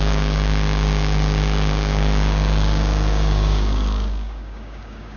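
A bank of twelve Shok Triton 12-inch subwoofers in a sealed car, driven by three AP1500 amplifiers, playing a steady, very deep bass test tone (an SPL 'burp'), heard from outside the car with a buzzing edge of overtones. It holds level and then fades out about four seconds in.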